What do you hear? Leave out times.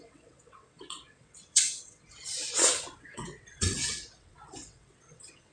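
Wet squishing of rice being mixed with fish curry by hand on a plate, together with close-up chewing sounds, in short irregular bursts.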